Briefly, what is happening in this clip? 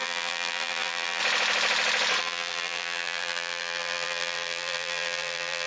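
Sailboat's inboard engine running steadily, with a fast, even beat.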